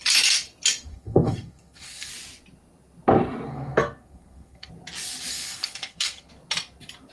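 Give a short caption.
Stoneware utensils clinking against a stoneware utensil jar and each other as they are handled.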